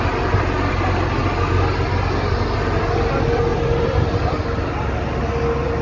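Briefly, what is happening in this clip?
Steady low rumble and wind noise on the deck of a ship under way, with men's voices talking and calling out over it.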